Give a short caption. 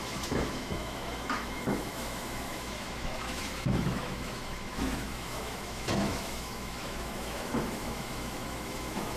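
Kitchen work: scattered knocks and clatter of bowls and utensils being handled.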